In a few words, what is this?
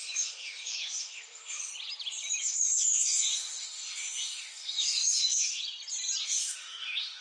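birds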